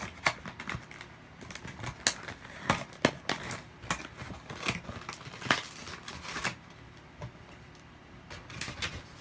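Plastic packaging crinkling and clicking in irregular sharp snaps as a toy figure is fitted back into its plastic. It goes quieter for a couple of seconds about seven seconds in, then the snaps resume.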